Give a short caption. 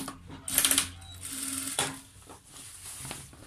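Jack industrial sewing machine stitching a hem in short stop-start runs, the needle clattering, with fabric rustling between runs.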